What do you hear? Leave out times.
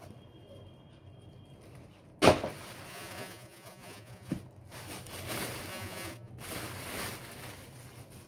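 Clear plastic bags rustling and crinkling as they are handled and pulled open around a pair of slippers.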